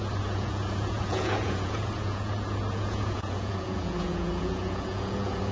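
Truck-mounted crane working, its truck engine driving the hydraulics with a steady low hum while the boom and tilting auxiliary jib are lowered. There is a single knock about a second in, and a faint steady whine joins from about three and a half seconds in.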